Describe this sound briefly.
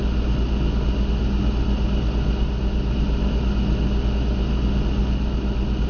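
Steady hum of a freezer's compressor and fan, heard from inside the closed freezer.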